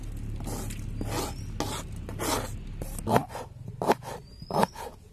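A kitchen knife scraping chopped green chillies across a plastic cutting board in several long strokes, then, about two and a half seconds in, the knife slicing fresh ginger root on the board with short crisp chops, roughly two a second.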